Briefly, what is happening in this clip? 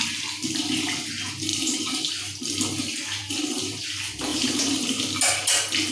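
Tap water running into a bathroom sink and splashing over hands and a wet parakeet being washed under it. Three brief, sharp, louder sounds stand out, spread through the running water.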